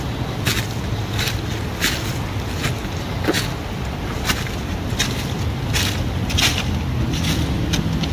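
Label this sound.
footsteps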